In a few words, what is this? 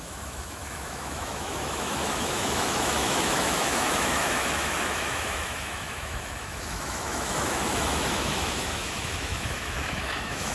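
traffic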